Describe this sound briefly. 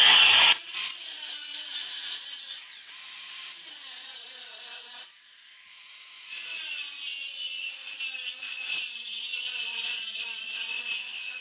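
Cordless Milwaukee angle grinder with a cut-off wheel cutting into the steel mounting bracket of a tube bumper.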